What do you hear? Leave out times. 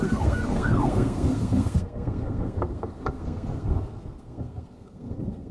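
Thunderstorm: steady rain.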